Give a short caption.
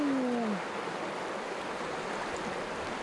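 Creek water rushing steadily.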